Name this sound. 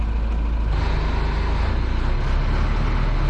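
boat engine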